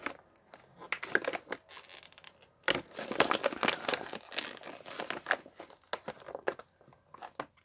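Plastic sweet packet crinkling as it is handled, a run of crackly rustles that is busiest in the middle.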